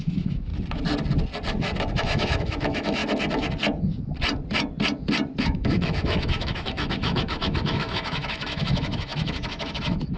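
Hand sanding of surface rust at the bolt-mounting spots of a steel car fender: quick rubbing strokes, with a short break about three and a half seconds in and then a handful of separate, slower strokes before the rapid rubbing resumes.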